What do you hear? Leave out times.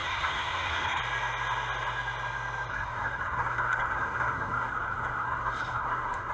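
HO scale model diesel locomotive running toward the camera with its train. Its motor and wheels on the track make a whine that glides up and down in pitch and grows steadily louder as it nears.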